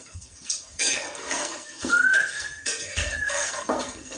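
Metal utensils clattering against a cooking pot in several separate knocks and scrapes. A thin whistle-like tone rises and then holds for about a second and a half in the middle.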